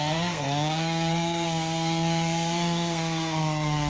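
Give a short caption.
Two-stroke chainsaw cutting through a felled pine trunk at a steady high speed, its pitch dipping briefly as it bites.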